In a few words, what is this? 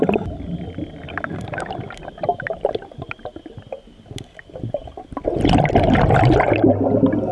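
diver bubbles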